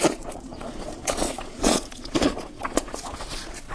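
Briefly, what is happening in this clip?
Close-miked chewing and wet mouth sounds of someone eating braised intestine rolls: many quick smacks and clicks.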